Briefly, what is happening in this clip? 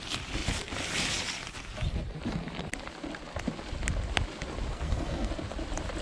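Rain suit rustling and crinkling as it is pulled on, with scattered sharp ticks, over light rain pattering on the water and boat.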